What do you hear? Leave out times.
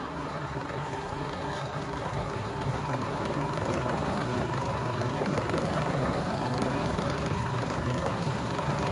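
Car engine idling steadily, heard up close in the open engine bay, with its air-conditioning compressor fitted with a new clutch plate.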